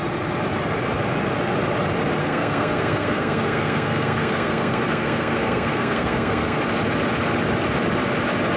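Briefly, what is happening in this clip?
Peterbilt 389 semi-truck with a Cummins diesel pulling a heavy oversize load: the engine runs steadily under load with tyre and road noise.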